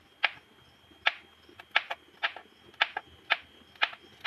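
Small kitchen knife slicing a green chilli on a plastic cutting board: a sharp tap each time the blade goes through and meets the board, about two a second, slightly uneven.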